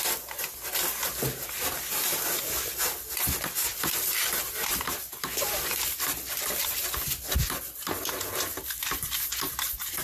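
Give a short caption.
Hand nut driver fastening hex nuts on a furnace draft inducer motor's metal mounting plate: scattered small metal clicks, scrapes and rubbing.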